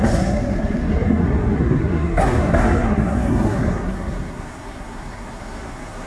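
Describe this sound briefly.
Rio de Janeiro metro train running out of the station.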